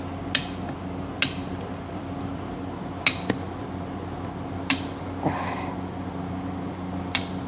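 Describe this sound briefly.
Sharp metallic clicks and clinks, about nine at irregular intervals, from snap-ring pliers and a steel snap ring being fitted onto a hydraulic swivel joint, over a steady low hum.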